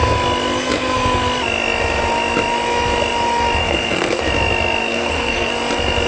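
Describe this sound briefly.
Electric hand mixer running steadily with a high motor whine, its wire beaters whipping thick buttercream in a plastic bowl.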